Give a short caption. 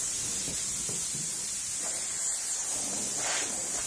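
Compressed air hissing loudly from an air blow gun on an air line, blowing sanding dust off a sanded panel.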